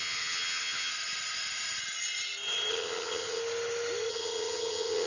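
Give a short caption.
Small rock saw's diamond blade cutting through an agate nodule: a loud, steady gritty hiss.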